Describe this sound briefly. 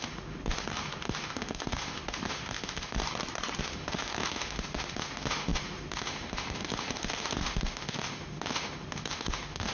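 Ravi Kannan 'Tweet' mini crackling fountain firework burning: a steady hiss of the spark spray packed with rapid, irregular crackling pops.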